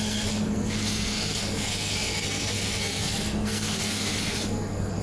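Small electric gear motors of a remote-controlled wheeled robot whirring as it drives over a tiled floor, over a low steady hum. The whir cuts out briefly a few times as the motors stop and start.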